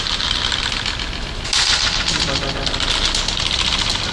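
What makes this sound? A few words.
keyboard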